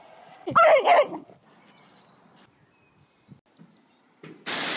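A beagle barking twice in quick succession, each bark sliding down in pitch. Near the end a loud, steady rush of noise begins.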